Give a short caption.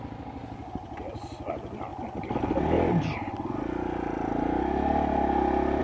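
Dirt bike engine under way on a trail, its revs rising and falling again and again as the rider works the throttle, heard from the rider's own helmet camera.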